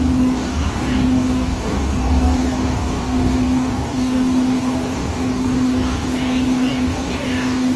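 Interior of a Siemens S200 light rail car running along the track: a low rolling rumble with a steady hum that breaks off briefly about once a second.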